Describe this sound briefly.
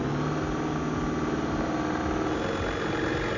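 Cordless drill spinning an 11/32-inch bit through a car's deck lid to widen a pilot hole.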